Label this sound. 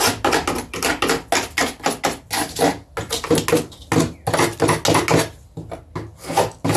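scraper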